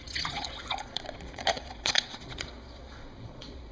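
Water being poured into a glass measuring cup, splashing and trickling unevenly for about two seconds, then tapering off to a few drips.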